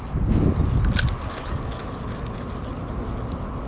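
Wind buffeting a body-worn camera microphone, a loud low rumble that swells about half a second in and then settles, with a few faint ticks.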